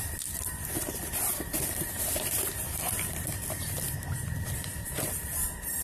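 A cardboard shipping box being opened by hand: a box cutter slitting packing tape, then cardboard flaps rustling and creaking, with scattered clicks and one louder click about five seconds in.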